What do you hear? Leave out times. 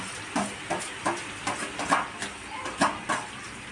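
A steel spoon scraping and tapping against a steel plate as chopped onions are pushed into hot oil in a large metal pot, over a steady sizzle of the frying oil.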